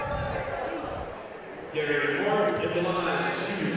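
A basketball bouncing a few times on a hardwood gym floor in the first second. From about two seconds in, a person's voice calls out in a long, held tone in the echoing gym.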